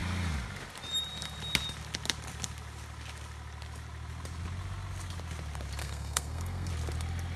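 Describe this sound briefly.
Nissan Patrol's engine running at low revs as the 4x4 crawls through forest undergrowth.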